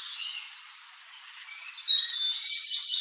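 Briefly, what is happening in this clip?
Songbirds singing.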